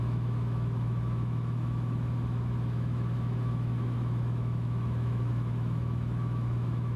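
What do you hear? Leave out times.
Cessna Grand Caravan's turboprop engine and propeller, a steady loud drone on the landing approach.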